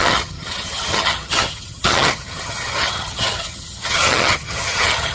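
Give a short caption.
Paddy rice scooped with a plastic scoop and poured into a woven sack.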